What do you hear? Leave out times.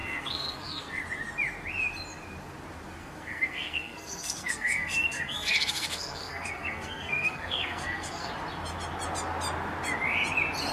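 Small songbirds chirping and calling many times in short, high notes, with a brief high trill now and then.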